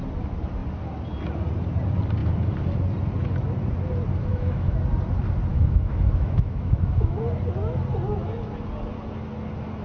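An engine idling steadily, with faint voices about six and a half seconds in.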